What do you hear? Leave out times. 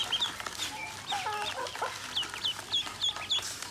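A crowd of ducklings peeping.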